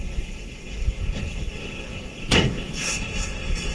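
A single sharp knock about two and a half seconds in, with a few fainter ticks after it, as the lid goes back on the gasifier's drum fuel hopper, over a low rumble.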